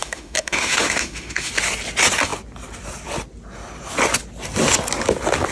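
Books, notebooks and papers being handled and slid into a fabric bag: irregular rustling and scraping with a few sharper knocks, stopping near the end.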